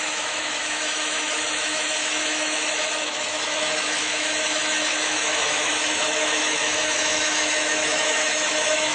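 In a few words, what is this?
electric winch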